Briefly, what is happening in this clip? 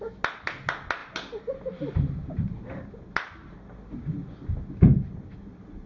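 Scattered sharp claps, slaps and knocks from hands and bare feet on a stage.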